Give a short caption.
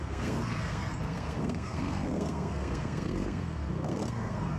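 Yamaha YZ125X two-stroke dirt bike engine revving up and down over and over while being ridden hard.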